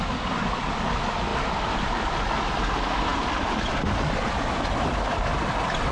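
Rain falling steadily, an even hiss, with a few sharp ticks about halfway through.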